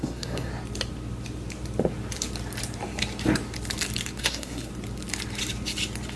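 Foil wrapper of a Kinder Surprise chocolate egg being peeled off by hand: faint crinkling and tearing, with small crackles coming thicker from about two seconds in.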